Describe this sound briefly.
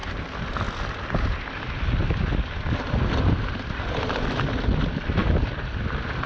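Electric mountain bike riding fast down a stony dirt singletrack: tyres crackling over gravel and the bike rattling over bumps, with wind buffeting the microphone.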